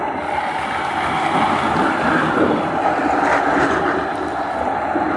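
Kinki Sharyo light rail tram running past at close range: a steady rumbling hiss of wheels on rail, swelling a little about halfway through.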